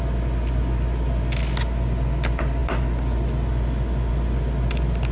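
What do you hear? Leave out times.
Scattered small metallic clicks and taps of a screwdriver and tiny screws as a MacBook Pro's hinge screws are taken out.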